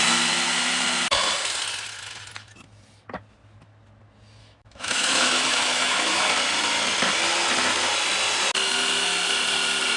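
Corded electric jigsaw sawing through a wooden plank. It winds down about one and a half seconds in, there is a quiet gap with a single click, then it starts up again about four and a half seconds in and keeps cutting until it stops near the end.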